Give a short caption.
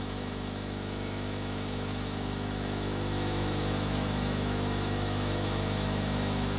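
Bench grinder running steadily with a constant motor hum while a thin steel wire is held against its abrasive wheel, grinding a hook point. A high grinding hiss comes and goes as the wire touches the wheel.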